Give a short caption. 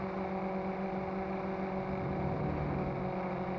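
Cheerson CX-20 quadcopter's electric motors and propellers humming steadily, heard up close from the camera mounted on the drone.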